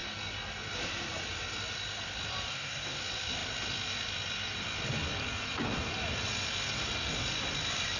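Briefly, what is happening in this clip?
Reading & Northern 4-6-2 Pacific steam locomotive No. 425 hissing steam steadily while it is turned on a turntable, with a steady high whine over the hiss and a few light clicks.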